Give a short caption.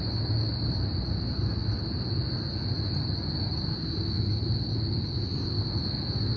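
Crickets keeping up a steady, unbroken high-pitched trill, over a low rumble.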